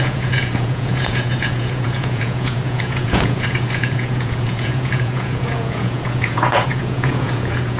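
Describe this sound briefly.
Toy poodle eating from a food bowl: faint chewing heard as a run of many small clicks.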